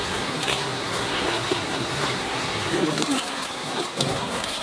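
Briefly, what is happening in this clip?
Doves cooing.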